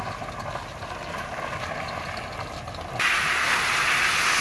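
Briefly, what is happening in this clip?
A motor vehicle running with a steady low rumble.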